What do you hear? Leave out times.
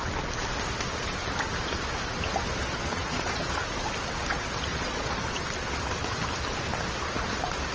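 Steady rain falling on Korean onggi earthenware jars and their lids: an even hiss of rain, with many separate drops tapping sharply on the pottery.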